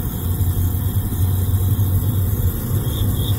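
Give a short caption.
Low steady hum under a faint hiss from an electrolysis rust-removal setup at work.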